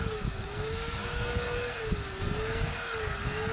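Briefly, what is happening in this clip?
Electric hand drill spinning a cone-shaped bit, countersinking a drilled hole in a teak wood stock.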